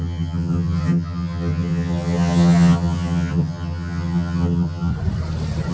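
A boat engine running with a steady low hum.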